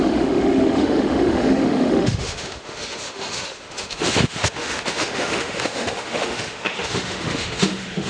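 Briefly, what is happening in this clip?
Footsteps crunching on track ballast, with a string of sharp clicks and crunches.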